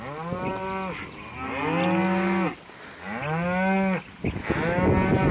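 Cattle from a herd of cows and calves mooing: three drawn-out calls, about a second each, one after another, each rising and then falling in pitch. A rougher rustling sound follows near the end.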